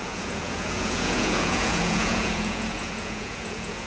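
A road vehicle passing: a noise that swells to a peak about one and a half seconds in and then fades, with a low steady hum in its second half.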